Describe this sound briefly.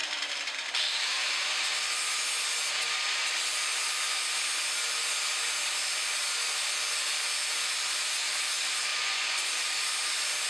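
Corded angle grinder sharpening the edge of a steel lawn mower blade: a steady high motor whine over a harsh grinding hiss.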